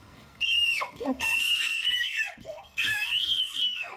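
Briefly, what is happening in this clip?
A high-pitched squealing voice.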